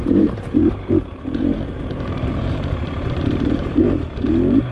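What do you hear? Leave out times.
Dirt bike engine running under changing throttle, its revs rising and falling.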